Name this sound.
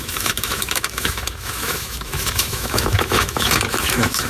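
plastic bag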